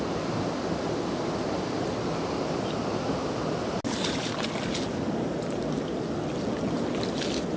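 Steady rushing outdoor wind noise on the microphone, breaking off for an instant about halfway through at an edit, then going on with faint crackling rustles added.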